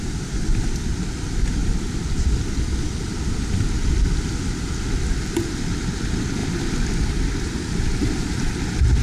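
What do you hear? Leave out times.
Mountain bike rolling down a rough track: a steady rough rolling noise with uneven low rumble and a few knocks from the bike over the bumps.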